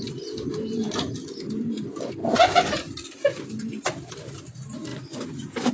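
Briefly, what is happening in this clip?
Pigeons cooing steadily in a loft, a continual low pulsing coo.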